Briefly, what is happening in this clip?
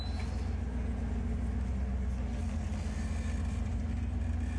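Off-road vehicle engine running steadily at low revs during a rock crawl.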